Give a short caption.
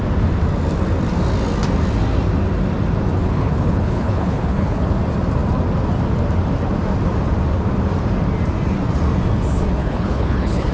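Busy city sidewalk ambience: passersby talking and street traffic, over a steady low rumble from the electric scooter rolling along.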